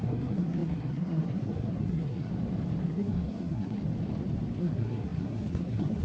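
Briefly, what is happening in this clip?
Water from a car wash spraying and drumming on a car, a steady rain-like rush over a low rumble, with sharper spatters and ticks in the later part.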